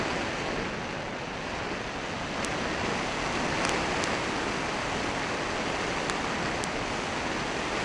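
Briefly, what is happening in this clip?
Air rushing over a radio-controlled airplane's onboard camera in flight, mixed with the plane's motor and propeller.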